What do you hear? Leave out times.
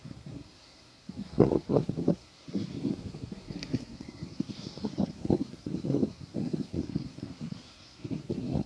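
Wind buffeting the microphone in irregular, uneven low bursts that come and go.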